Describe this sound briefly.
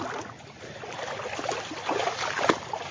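Small waves lapping and trickling against a bamboo-outrigger boat, with a few light knocks of wood or gear.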